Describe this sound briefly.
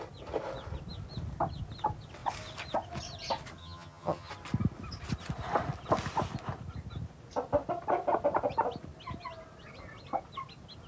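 A mother hen clucking in repeated bursts as she and her chicks feed, over many quick taps of beaks pecking at grain on the floor.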